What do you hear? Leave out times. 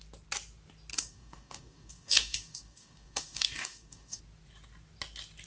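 The plastic lid of a compartmented slime container clicks open.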